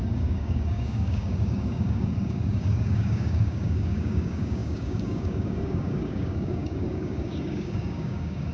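Automatic tunnel car wash equipment heard from inside the car's cabin as a steady, muffled low rumble, dropping in level near the end.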